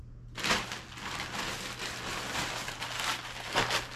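A clear plastic packaging bag crinkling and rustling as it is handled, starting about half a second in as a dense, irregular crackle.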